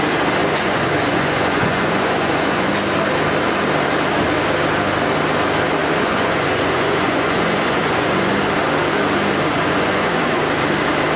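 Fishing boat's engine running steadily: a constant low hum under an even rushing noise.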